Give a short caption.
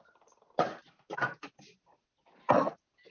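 A quick run of clicks and knocks, about six or seven in all, as a lid and kitchen containers are handled and set down on a countertop beside a Thermomix.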